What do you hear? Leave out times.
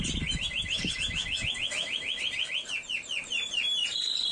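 Timbrado Español canary singing.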